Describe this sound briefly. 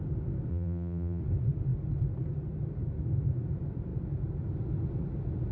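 Steady low rumble of road and engine noise heard inside a moving car's cabin at expressway speed.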